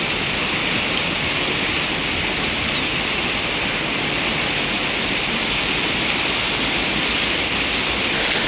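Steady, even outdoor hiss of a meadow ambience with no distinct events, and a brief faint high chirp near the end.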